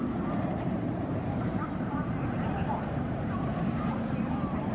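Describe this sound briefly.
Amusement-park background at night: a steady low rumble.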